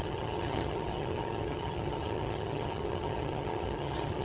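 Steady background hum and hiss, with one faint short click near the end.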